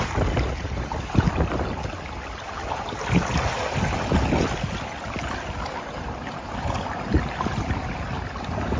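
Hot tub water sloshing and lapping as a person shifts and lowers herself in it, with wind gusting on the microphone.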